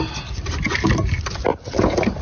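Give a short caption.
Plastic clicks, knocks and scraping from an engine control module and its wiring harness connectors being handled and worked loose.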